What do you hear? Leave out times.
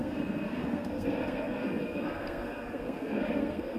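Steady low engine rumble with no distinct events.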